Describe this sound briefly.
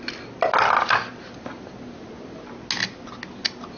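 Irregular small metallic clinks, taps and scrapes of screws and nuts being handled and tightened on an aluminium quadcopter frame.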